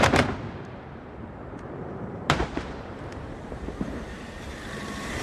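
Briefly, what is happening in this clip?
Daytime fireworks shells bursting in the air.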